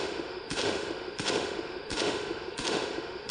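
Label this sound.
rifle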